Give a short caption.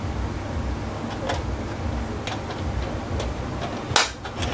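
Screwdriver working the small screws of a circuit board on the Xbox One's metal shield: scattered light metallic clicks and taps.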